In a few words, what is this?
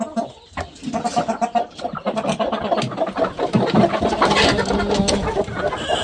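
chicken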